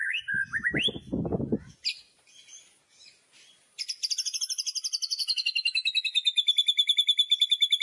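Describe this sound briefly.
White-rumped shama (murai batu) giving loud kretekan rattling calls: fast series of repeated notes that slide down in pitch, broken by short pauses.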